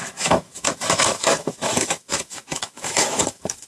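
Packaging and accessories being handled on a table: irregular clicks, taps and rustles, several a second, thinning out near the end.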